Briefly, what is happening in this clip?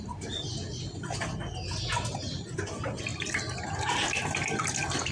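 Water splashing and sloshing in a plastic basin as a bird is dipped and rubbed by hand to soak its feathers through, with small irregular splashes and drips.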